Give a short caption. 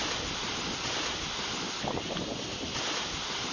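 Shallow surf breaking and washing in over the shoreline, with wind buffeting the microphone.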